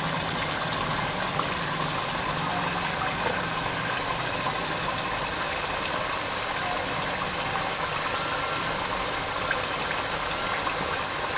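Beef stew simmering in a pot on the stove: a steady bubbling hiss.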